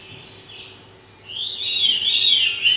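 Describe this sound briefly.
Recorded birdsong played back in a lecture room.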